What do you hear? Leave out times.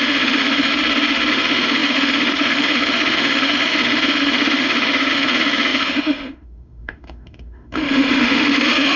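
A small cordless drill motor runs steadily, spinning a candle in its chuck to wind fine magnet wire into an actuator coil.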